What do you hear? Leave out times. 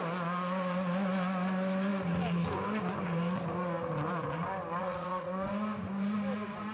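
Renault Clio R3 rally car's 2.0-litre four-cylinder engine revving hard on a gravel stage, its pitch climbing and dropping again and again with throttle and gear changes.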